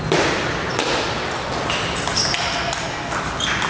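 Table tennis ball clicking sharply off bats and table, several hits spaced roughly half a second to a second apart, over the steady background noise of a large hall.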